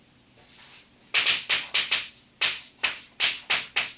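Chalk writing on a blackboard: a quick run of short taps and scratches as the chalk strokes out symbols, starting about one and a half seconds in, about a dozen strokes in three seconds.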